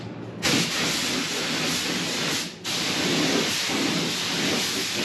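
Harbor Freight gravity-feed paint spray gun hissing as it sprays a light dust coat of paint. The trigger is pulled under a second in, let off briefly near the middle, then held again.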